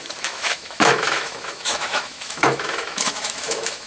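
A spatula stirring and mashing potatoes in an enamel pot, with three sharp knocks of the utensil against the pot, the loudest about a second in, and soft scraping between them.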